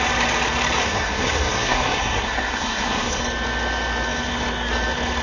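Benchtop drill press running steadily, its 3/4-inch spade bit boring holes into a wooden board, with a steady motor hum.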